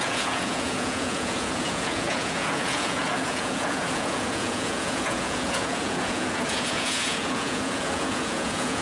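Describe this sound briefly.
Kobelco SK130 hydraulic excavator working close up: its diesel engine runs steadily under load with hydraulic noise as the bucket scoops mud and water.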